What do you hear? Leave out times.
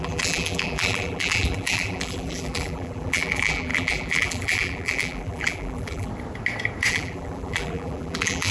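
A small screwdriver turning screws into the plastic housing of a Braun Series 5 electric shaver: many irregular small clicks and ticks.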